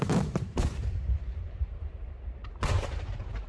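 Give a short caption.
Daytime aerial fireworks.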